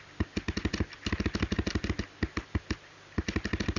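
Computer keyboard keys clicking in rapid runs of about ten presses a second, mostly repeated presses deleting lines of code, with a short break about three seconds in.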